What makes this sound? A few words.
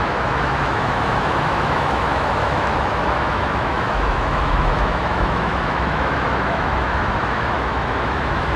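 street ambience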